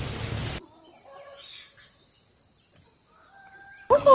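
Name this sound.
chicken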